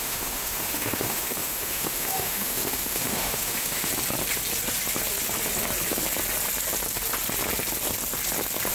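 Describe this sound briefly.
Steady rain falling on wet ground and standing puddles, a dense, even patter of many drops.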